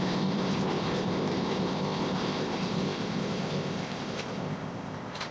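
Cabin sound of a Kiha 185 diesel railcar rolling slowly into a station: a steady low engine hum with running noise and a few faint clicks, growing quieter toward the end.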